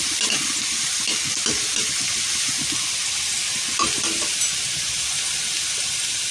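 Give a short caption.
Sliced garlic sizzling in oil in a metal kadai, a faint steady sizzle.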